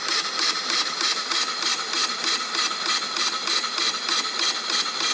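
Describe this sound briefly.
Homemade double-acting square steam engine running steadily on live steam.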